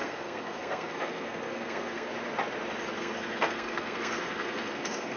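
Passenger coach rolling slowly behind a pair of class 37 diesel locomotives, with the steady drone of the English Electric engines and the wheels clicking sharply over the track about once a second.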